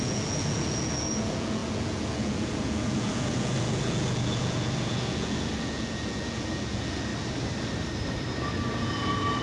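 Freight train passing close by. The trailing diesel locomotives run past early on, then double-stack container well cars roll by with steady wheel-on-rail noise. Thin, high wheel squeals come and go and grow stronger near the end.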